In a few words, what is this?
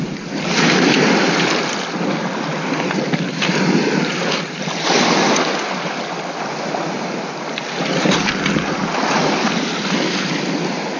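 waves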